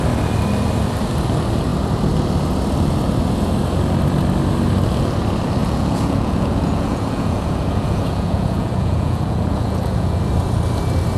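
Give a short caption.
Motorcycle on the move in road traffic: its engine running under steady wind and road noise.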